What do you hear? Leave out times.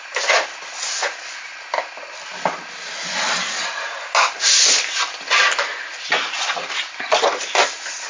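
A sheet of cardstock handled on a paper scoring board: the paper rustles and slides into place with light taps and clicks, and a bone folder scrapes along the board's groove to score a fold line.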